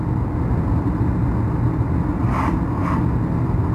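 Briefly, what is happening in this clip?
Car driving on the road, heard from inside the cabin: a steady low drone of engine and tyre noise, with a few faint brief hisses.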